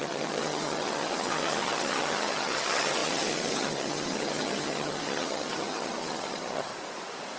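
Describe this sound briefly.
Sea waves breaking on a shore of rocks and pebbles, the surf crashing and washing over the stones.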